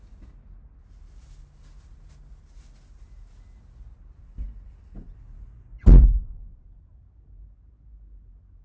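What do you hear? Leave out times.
A car door being shut, heard from inside the car: two small knocks.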